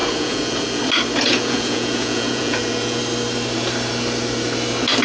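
Steady low hum of a sewing machine at rest, with a few short rustles and knocks as a cloth cap is handled and set under the presser foot, about a second in and again near the end.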